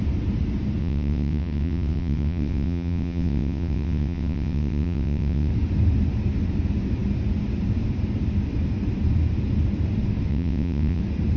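Jet airliner moving along the runway, heard from inside the passenger cabin: a steady low rumble of engines and wheels.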